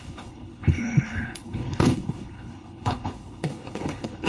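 Scattered clicks and knocks of hands handling and opening a metal trading-card tin, the loudest knock about two seconds in.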